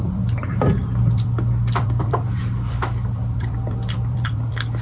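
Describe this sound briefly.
Gulping from a glass soda bottle.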